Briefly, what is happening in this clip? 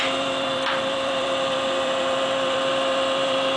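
Mori Seiki SL2 CNC lathe running with its spindle turning at a steady speed, driven by a Fanuc S12 main motor: a steady machine hum holding one pitch, with a few faint clicks.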